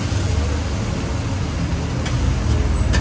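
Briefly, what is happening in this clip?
Street traffic.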